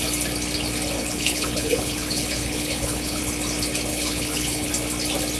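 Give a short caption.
Aquarium filter running: a faint steady hum with water trickling and scattered small drips.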